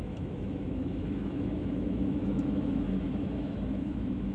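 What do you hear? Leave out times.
Jet engines of a taxiing Emirates Boeing 777.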